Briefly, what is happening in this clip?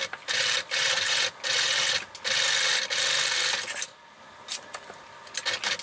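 Sewing machine stitching through thin leather in short stop-start runs, its motor humming steadily during each run, with brief pauses between as the curved seam is guided around.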